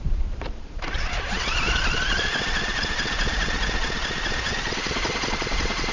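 Cordless drill cranking a model Jerry Howell V-twin petrol engine through a coupling on its crankshaft: the drill motor whine rises as it spins up, then holds steady over the rattle of the turning engine. The engine does not fire.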